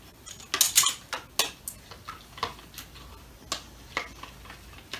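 A metal spoon clicking and tapping against a plastic bowl in irregular knocks, with a cluster about a second in, while stirring glue and contact lens solution that is thickening into slime.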